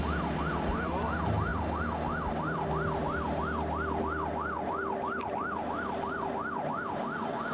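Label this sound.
siren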